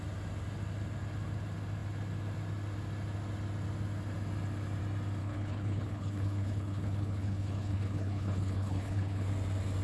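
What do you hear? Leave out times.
Caterpillar 966 wheel loader with a front-mounted snowblower at work: a steady, heavy diesel engine drone with a strong low hum.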